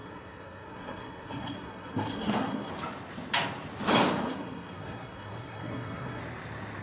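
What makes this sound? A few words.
metal clanking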